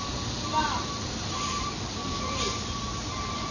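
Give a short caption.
A heavy truck's engine running hard at low speed, with a reversing beeper sounding and men's voices calling out.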